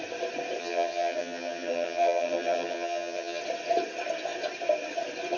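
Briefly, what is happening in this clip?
Water running steadily in a small tiled bathroom.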